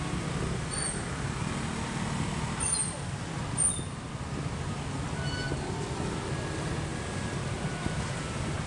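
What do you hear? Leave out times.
Street traffic noise, mostly motor scooters running and passing close by.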